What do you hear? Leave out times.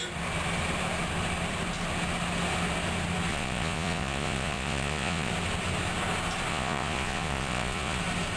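Train running along the track, heard from the driver's cab: a steady engine drone over rolling noise.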